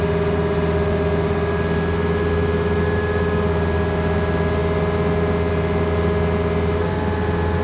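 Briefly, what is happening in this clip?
Excavator's diesel engine running steadily, a constant hum with a steady whine over it.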